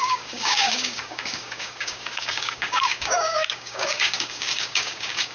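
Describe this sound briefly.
A litter of young puppies whimpering and squeaking: many short, high squeals that slide up and down in pitch, scattered throughout. Mixed in are light clicks and rustles of small paws scrambling over newspaper.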